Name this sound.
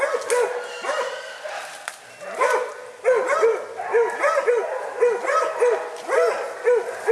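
dog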